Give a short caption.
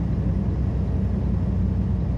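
Semi-truck's diesel engine running steadily while driving, with road noise: a low, even hum with steady engine tones.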